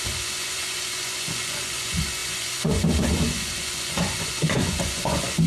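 Ground pork frying in a nonstick skillet on the stove, a steady sizzle, with several sharp knocks and clatters starting about two and a half seconds in.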